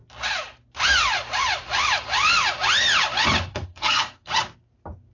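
Corded electric drill driving a wood screw into a board, the trigger feathered so the motor whine rises and falls over and over, ending in a few short bursts.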